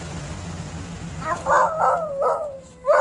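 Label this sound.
dog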